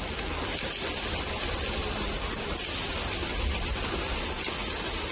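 Meat sizzling over a charcoal grill as a steady hiss, with a few faint clicks and pops as tongs turn the pieces on the wire grate.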